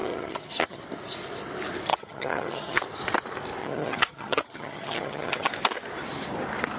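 Skateboard wheels rolling on a concrete skatepark, broken by sharp tail pops, board clacks and landings as the skater does flip tricks and manuals.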